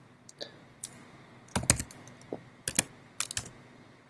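Keystrokes on a computer keyboard: irregular, separate clicks coming in small bursts with short pauses between them, as a terminal command is typed.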